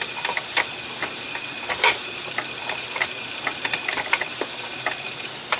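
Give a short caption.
Irregular small clicks and ticks of a hand screwdriver turning small screws into a plastic model floor panel.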